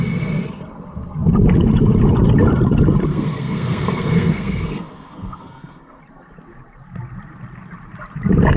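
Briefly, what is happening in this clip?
Scuba diver breathing through a regulator underwater.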